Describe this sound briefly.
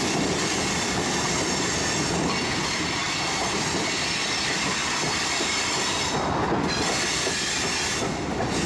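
Freight train cars rolling past: a steady rumble of steel wheels on rail, with high, steady wheel squeal ringing over it.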